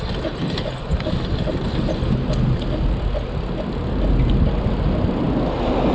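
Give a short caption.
Wind rumbling on a chest-mounted action camera's microphone, with tyre and road noise from riding a bicycle.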